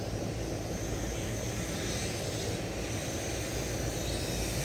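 MJX X600 hexacopter's six motors and propellers buzzing steadily in flight.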